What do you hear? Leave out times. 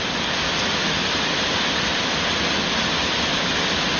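Heavy rain pouring down steadily as an even, unbroken hiss.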